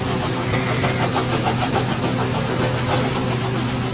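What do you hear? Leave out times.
Crayon scratching faintly on paper in rapid back-and-forth colouring strokes, over a steady low electrical hum.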